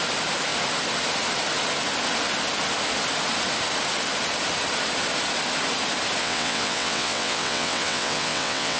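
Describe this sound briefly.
Waterfall: a steady, unbroken rush of crashing water, mostly high hiss with little low rumble.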